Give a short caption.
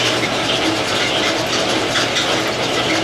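Wire balloon whisk beating a liquid batter in a stainless steel bowl.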